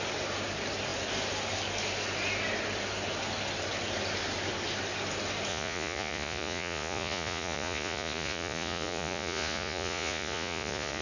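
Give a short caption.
Aquarium filtration running: steady trickling, splashing water with a low, even electrical hum from the pump.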